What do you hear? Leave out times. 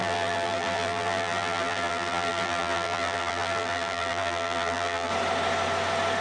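Diesel engine of a Morbark 3800XL tracked horizontal grinder running steadily.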